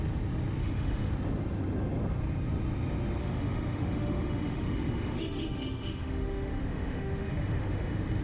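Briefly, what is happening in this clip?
Motorcycle engine running steadily as the bike rides along, heard from the rider's own machine together with road and air noise.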